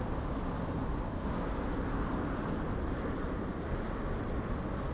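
Steady rushing noise of wind and road on the microphone of a rider moving along a city street, with traffic noise from the road alongside.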